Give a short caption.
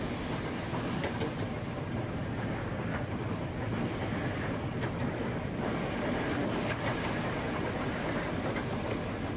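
Steam train running along jointed light-railway track: a steady rumble of wheels on rails, with occasional sharp clicks as the wheels cross rail joints. The locomotive is a Hunslet Austerity 0-6-0 saddle tank.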